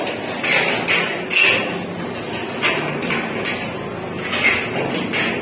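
Irregular metallic knocks, taps and scrapes as metal furring channel is handled and fitted against a concrete wall, several short strikes spread unevenly.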